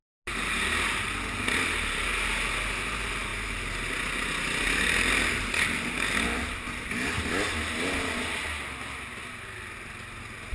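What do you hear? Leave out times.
Dirt bike engine running and revving as the bike is ridden over a dirt track, heard from a helmet-mounted camera.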